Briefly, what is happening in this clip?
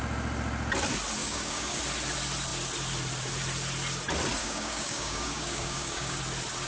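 The gas engine of a Wood-Mizer LT15 Wide portable bandsaw mill running steadily while the band blade saws through a pine log.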